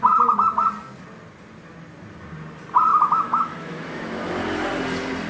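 Zebra dove (perkutut) cooing twice, each call a quick staccato phrase of about four clear notes, about three seconds apart. A rush of background noise swells and fades after the second call.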